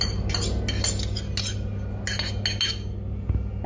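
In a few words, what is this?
spoon and cup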